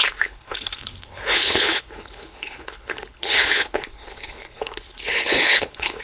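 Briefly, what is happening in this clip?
Close-miked eating: a person biting and chewing food with crunching and many small mouth clicks.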